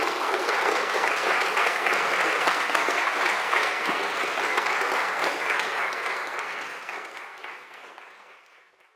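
Audience applauding: dense, steady clapping that dies away over the last few seconds.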